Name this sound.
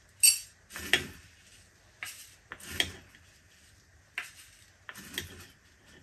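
measuring cup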